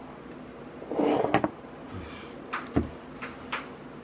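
Glass bowl clinking and being set down on a table: one sharp ringing clink, a few light knocks and a dull thump.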